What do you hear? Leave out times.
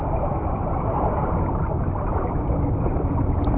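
Steady, muffled rush of flowing mountain-stream water.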